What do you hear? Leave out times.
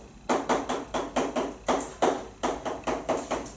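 Chalk writing on a blackboard: quick runs of sharp taps and short strokes as equations are written.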